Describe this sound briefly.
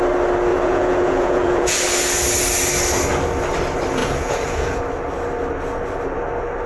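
JR 113-series electric train standing at a station, its onboard equipment giving a steady hum.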